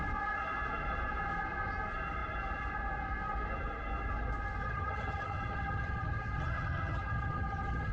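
A steady high-pitched whine that holds one pitch without rising or falling, fading away in the second half, over street noise; a low vehicle rumble grows louder near the end.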